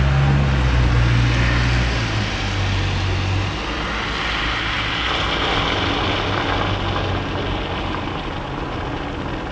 Berlin: Vermessungspunkt Friedelstraße / Maybachufer - Klangvermessung Kreuzkölln ::: 28.02.2012 ::: 02:11